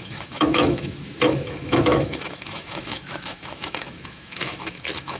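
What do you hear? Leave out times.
Irregular light metallic clicks and scrapes from a corroded battery cable terminal clamp and its bolt being handled and worked by hand.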